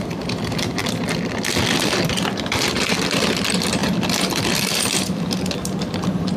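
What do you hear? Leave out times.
Clear plastic zip-lock bag crinkling and rustling as it is handled and opened, with scattered light clicks of small hard parts being handled.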